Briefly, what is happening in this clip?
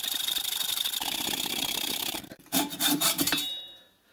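Hand hacksaw with an 18-tooth blade cutting through an old steel tram rail, a steady continuous rasp.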